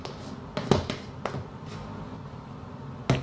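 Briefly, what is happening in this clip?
Sharp plastic clicks and taps from handling a plastic powder tub and scoop.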